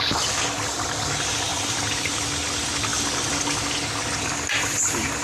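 A masala of ghee, onion and yogurt sizzling steadily in a metal pot with raw chicken pieces just added. A metal ladle clicks sharply against the pot twice, close together, about four and a half seconds in.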